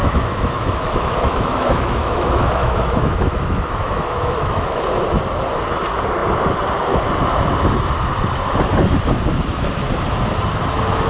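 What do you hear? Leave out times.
Electric scooter ride: a steady rush of wind over the microphone with low rumble, and a faint whine from the hub motors that rises and falls with speed.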